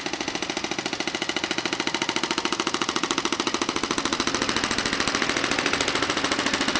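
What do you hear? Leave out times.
Pavement breaker hammering rapidly and steadily on the road surface.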